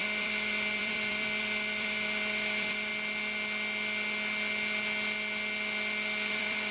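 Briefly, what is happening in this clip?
Radio-controlled Hirobo model helicopter's motor and rotors heard up close from its onboard camera: a loud, steady whine held at one constant pitch, with no change in speed.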